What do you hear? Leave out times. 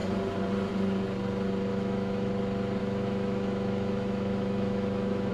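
Walk-behind gas lawn mower engine running steadily.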